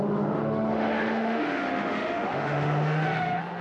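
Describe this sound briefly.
Car tyres screeching and engine running hard as a car speeds away. The screech comes in two stretches with a short lull in between.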